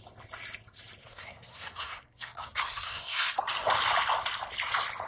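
Shallow water splashing and sloshing in irregular bursts, louder over the second half: a stranded catfish thrashing in a shallow channel, and bare feet splashing through ankle-deep water.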